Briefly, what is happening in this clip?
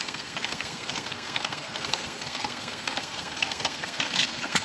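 An engine idling with a steady clatter of fast ticks.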